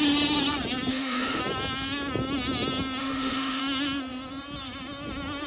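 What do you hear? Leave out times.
Gas-powered RC race boat's two-stroke engine with tuned pipe.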